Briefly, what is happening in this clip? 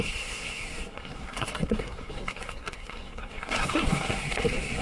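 Mountain bike ridden over a rough trail: a low wind-and-tyre rumble with frequent rattles and knocks, and a steady high drone that comes and goes.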